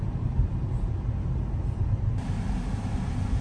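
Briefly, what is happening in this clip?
Road and tyre noise inside a moving car's cabin: a steady low rumble.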